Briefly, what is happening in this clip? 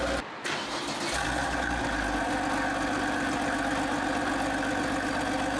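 Porsche 993 Carrera S's air-cooled flat-six engine running steadily at idle, heard at the exhaust.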